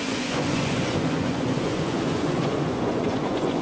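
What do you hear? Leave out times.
Automatic car wash heard from inside the minivan: cloth brush strips slapping and rubbing across the windshield amid spraying water, over a steady motor hum.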